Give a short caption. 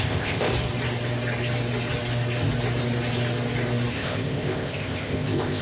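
Top-loading washing machine filling with water: a steady low machine hum over the faint rush of water coming into the tub, running slowly because many taps are open at once.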